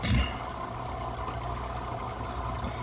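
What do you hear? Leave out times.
Aquarium water trickling steadily under a low hum and a faint steady whine.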